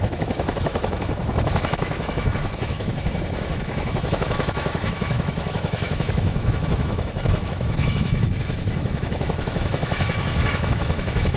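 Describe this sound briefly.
RAF Boeing CH-47 Chinook tandem-rotor helicopter flying slowly with a heavy load slung under its centre hook: deep, steady rotor noise with a constant high turbine whine over it.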